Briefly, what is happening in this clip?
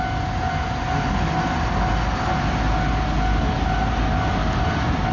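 JR West 225 series electric train approaching.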